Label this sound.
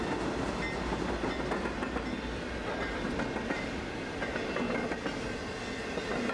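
freight train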